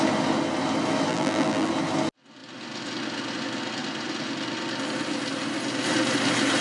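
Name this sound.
lathe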